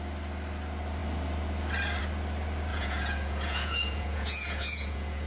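Rainbow lorikeets squawking: a run of short, harsh calls, the two loudest close together at about four and four and a half seconds in.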